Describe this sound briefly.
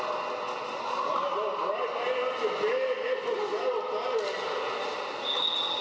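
Roller derby jam: quad roller skates rumbling on a wooden sports-hall floor, with knocks of skaters and a continuous mix of shouting voices from skaters and onlookers.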